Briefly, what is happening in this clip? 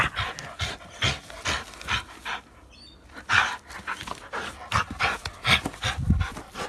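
A dog at play tugging on a toy.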